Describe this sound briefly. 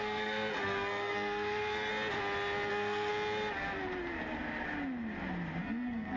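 BMW S1000RR inline-four motorcycle engine in a Fiat 500 hillclimb prototype, heard from inside the cockpit, running hard at high revs with the pitch climbing slowly and jumping in a few sudden steps.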